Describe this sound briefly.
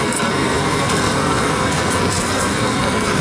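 Steady, unbroken background noise at a street food stall where chapatis cook on a large flat griddle.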